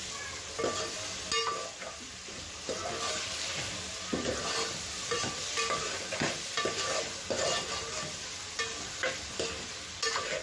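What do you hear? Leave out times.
A metal spoon stirring and scraping vegetables in an aluminium pot, with repeated light knocks against the pot over a sizzle as the vegetables fry in masala and ginger-garlic paste.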